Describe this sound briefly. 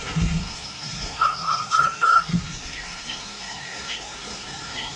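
White-rumped shamas singing: varied whistled notes, trills and fast runs of repeated notes over a steady hiss.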